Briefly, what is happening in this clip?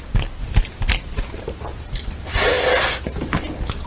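Mouth sounds of chewing a sour glazed donut with whipped cream and blueberries: many soft wet clicks and smacks.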